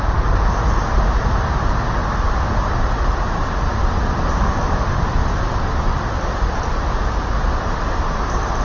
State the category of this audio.
Soundscapes > Nature